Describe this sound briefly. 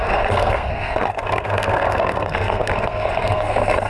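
Mountain bike riding fast over a dirt and gravel trail, heard close up from the bike: steady tyre rolling noise with a constant rattle of small knocks and clicks, and wind rumbling on the microphone.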